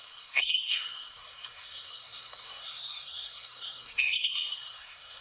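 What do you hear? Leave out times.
Eyebrowed thrush (anis kuning) singing.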